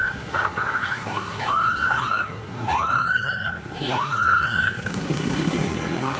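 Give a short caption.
Police car sirens whooping.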